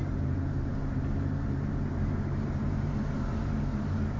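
Motorhome engine and road noise heard from inside the cab while driving along, a steady low hum with no change in pace.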